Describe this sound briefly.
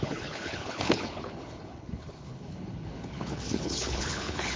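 Wind buffeting the microphone, a steady low rumble with hiss.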